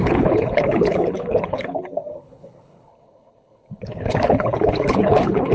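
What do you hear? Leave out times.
Scuba diver breathing underwater through a regulator.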